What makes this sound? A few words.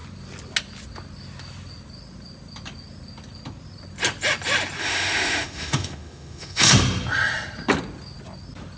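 impact driver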